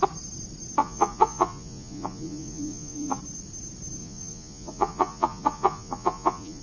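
Decoy junglefowl rooster clucking in short runs of a few quick clucks, over a steady high-pitched insect drone. Near the end comes one short, loud, held call.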